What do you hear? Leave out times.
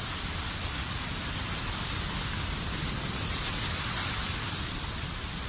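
Thousands of dried, black-dyed bamboo leaves hanging on threads, rustling steadily as a fan stirs them: a dense, even hiss like light rain over a low rumble.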